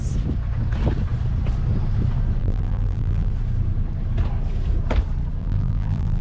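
Sailboat's inboard engine idling with a steady low rumble, left running to cool down after being revved to 2000 RPM in reverse to set the anchor, before it is shut off. A few faint clicks sound over it.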